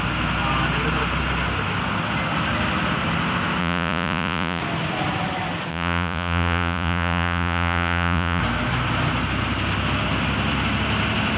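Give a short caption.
KSRTC bus's diesel engine running with road noise as the bus drives, heard from on board.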